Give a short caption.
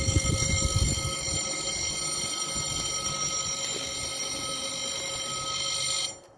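French level-crossing warning bell ringing steadily while the barriers lower.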